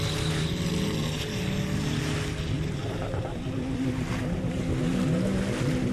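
Wltoys WL913 brushless RC speedboat running on a 4S lipo, its motor tone rising and falling in pitch as the throttle changes.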